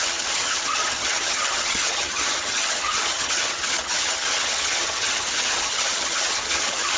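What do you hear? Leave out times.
Tissue paper rustling and crinkling as hands pull apart and fluff its thin layers, a dense run of soft crackles.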